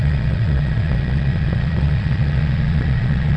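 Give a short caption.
Motorcycle engine running at a steady cruise, heard from the saddle with road and wind noise.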